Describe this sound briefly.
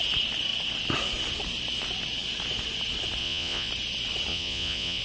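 A steady, high-pitched drone of insects in the surrounding vegetation, with faint footsteps on a dirt track.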